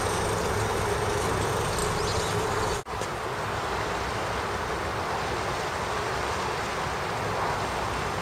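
A steady engine drone with a buzzing hum. It breaks off for a moment about two and a half seconds in, then goes on as a plain noise without the hum.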